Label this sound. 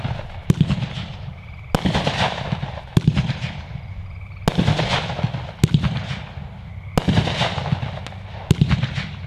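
firework cake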